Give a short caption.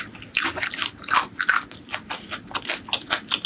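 Close-miked eating: crunchy biting and chewing of bitter gourd and crispy fried strands, a rapid run of crunches throughout.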